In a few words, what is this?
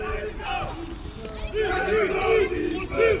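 shouting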